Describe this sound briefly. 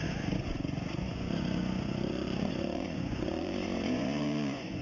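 Dirt bike engine running under way on a sandy trail, heard from the bike itself.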